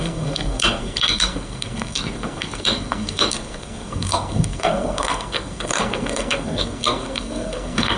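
A person eating snow crab legs: chewing, with irregular sharp cracks and clicks about one or two a second.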